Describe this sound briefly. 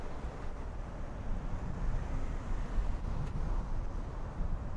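Street ambience of road traffic, with a heavy, fluctuating low rumble of wind on the microphone.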